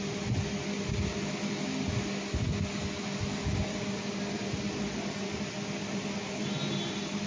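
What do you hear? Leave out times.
A crayon drawn over paper in short strokes, tracing dotted lines.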